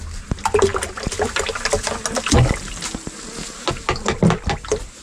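Cranberries tipped from a glass jar into a pot of water and stirred, with a spoon clinking and scraping against the jar and pot in many short clicks and knocks; the strongest knock comes about two and a half seconds in.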